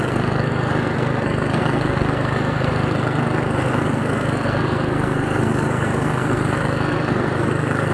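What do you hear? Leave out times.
Riding lawn tractor's engine running steadily under load while its front blade pushes snow.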